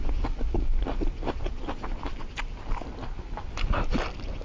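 Close-up wet chewing, smacking and biting of a person eating cooked pig leg meat by mouth, a string of quick irregular clicks.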